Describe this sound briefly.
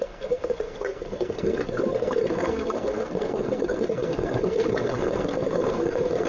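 Scuba diver breathing through a regulator underwater, heard from the camera.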